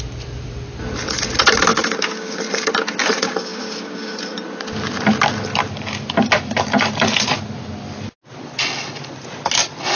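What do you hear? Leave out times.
Hands tearing apart and squeezing a crumbly, crunchy slime speckled with glitter sequins: many small crackles, pops and tearing sounds, thick through the first two-thirds.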